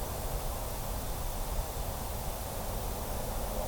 Dorridge, West Midlands, UK - Garden 2
3 minute recording of my back garden recorded on a Yamaha Pocketrak